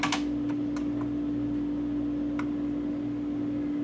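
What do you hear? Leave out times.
Dual 1009 SK2 idler-drive turntable running with a steady low hum.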